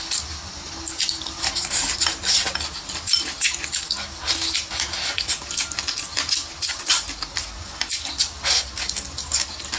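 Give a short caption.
Close-miked eating of a bowl of noodles with chopsticks: wet chewing and slurping, full of irregular small sharp clicks and smacks.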